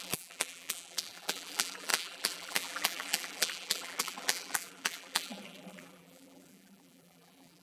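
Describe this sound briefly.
Audience applauding.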